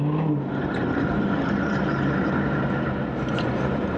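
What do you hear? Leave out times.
Lamborghini Urus's twin-turbo V8 running as the SUV cruises.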